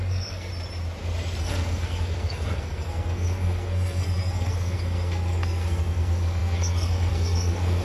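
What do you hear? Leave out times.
Bulldozer's diesel engine running steadily.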